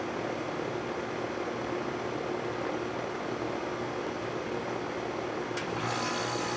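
A Rheem 4-ton central air conditioner's outdoor unit starting up: its Copeland scroll compressor and condenser fan kick on abruptly and run with a steady, noisy mechanical sound. About five and a half seconds in there is a click, and the compressor grows louder and brighter, very loud. This is the unit's normal startup noise, not a fault.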